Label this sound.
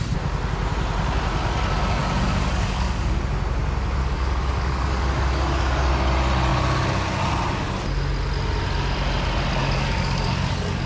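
tractor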